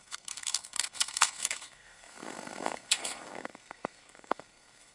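Crinkling and rustling of a plastic packet as hands unwrap and handle fishing tackle, a dense crackle for the first two seconds, then a short rustle and a few sharp ticks.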